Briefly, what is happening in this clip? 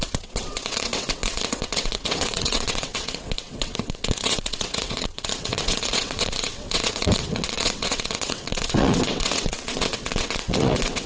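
Fireworks crackling densely and without a break, with handheld sparklers burning and throwing sparks.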